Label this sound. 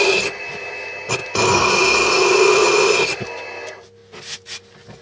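drill press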